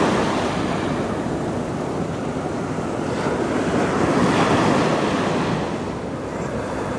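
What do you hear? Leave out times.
Sea waves breaking and washing onto a sandy beach.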